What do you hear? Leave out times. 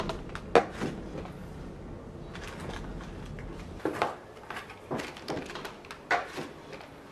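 Cardboard pizza box being opened and handled, with crinkling of the crumpled paper and foil inside.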